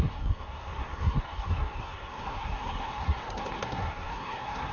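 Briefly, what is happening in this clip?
Electric mountain bike climbing a rough, stony trail.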